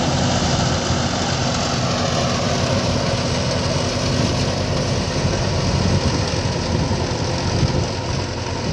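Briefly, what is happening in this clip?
Wheat thresher running steadily as wheat sheaves are fed into it, a continuous mechanical drone from its engine drive and threshing drum.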